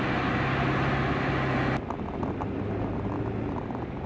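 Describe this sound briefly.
Ford F-350 Power Stroke diesel engine running steadily while the truck drives on a snowy road, towing a trailer, with tyre and wind noise over a low engine hum.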